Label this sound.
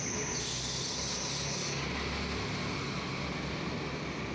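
insect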